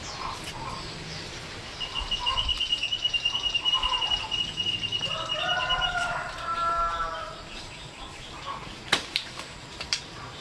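Birds calling: a fast, high trill that lasts about four seconds, overlapped near its end by a lower call of several tones. A couple of sharp clicks follow near the end.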